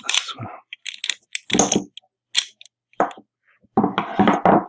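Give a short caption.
Small metal parts of a Yale three-lever mortice sashlock clicking and scraping under the fingers as a lever is handled and fitted into the open lock case. Irregular clicks and short rustling handling noises.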